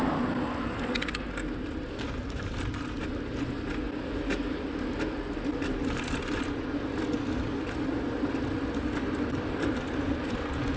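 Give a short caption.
Ride audio from a bicycle-mounted camera: wind rumbling on the microphone over steady tyre and traffic noise from the road, with scattered clicks and rattles.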